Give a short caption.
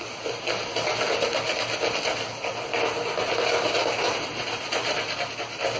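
Craving Shaving brush swirling shaving-soap lather over stubbly skin: a faint, quick, crackly brushing.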